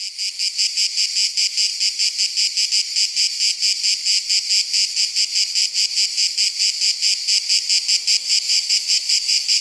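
High-pitched insect chirping, cricket-like, in a fast, even rhythm of about five pulses a second.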